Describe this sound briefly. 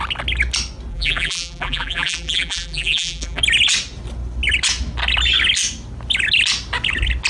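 Pet budgerigars chirping in quick, dense bouts of high chirps with short pauses between.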